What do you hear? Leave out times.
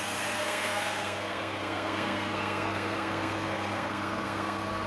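Laser welding machine switched on and idling: a steady hum and fan-like whir from its cooling unit.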